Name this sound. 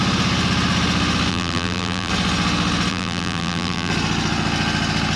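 tractor engine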